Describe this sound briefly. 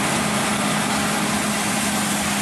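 Claas Lexion 7500 TerraTrac combine harvester threshing soybeans: its diesel engine and threshing machinery running steadily under load, with a steady low hum and a faint high whine that wavers slightly in pitch.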